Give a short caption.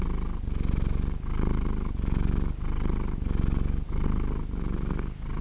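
Domestic cat purring, a deep continuous rumble that swells and eases in an even rhythm with its breathing.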